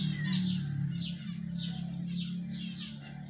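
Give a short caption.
White Leghorn hens in a wire pen.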